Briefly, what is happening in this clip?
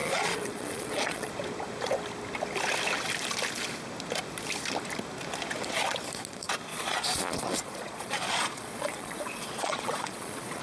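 A shovel digging in a muddy, water-filled hole: irregular scrapes and knocks of the blade in wet soil, with sloshing of the muddy water.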